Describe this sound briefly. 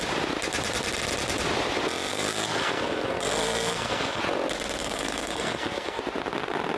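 Automatic weapon fire.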